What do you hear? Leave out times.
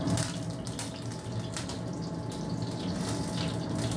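Nuggets sizzling and crackling in hot oil in a frying pan over a steady hum.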